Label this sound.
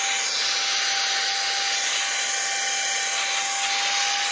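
air duster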